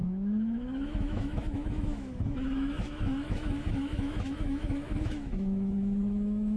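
Car engine heard from inside the cabin under hard acceleration. The revs climb, then hold at the top with a stutter about three times a second. About five seconds in they drop with an upshift and climb again.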